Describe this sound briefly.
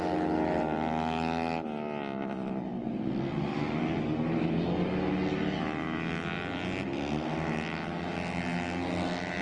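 Small racing motorcycles lapping a track, several at once: their engines rev up and drop back as they accelerate, shift and brake past the microphone, the notes rising and falling and overlapping throughout.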